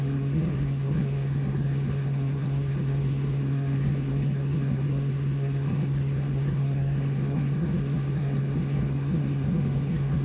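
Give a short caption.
A rat rod's engine and exhaust drone steadily at a constant highway cruise, heard from inside the cab. The pitch holds even throughout, with no revving or gear changes.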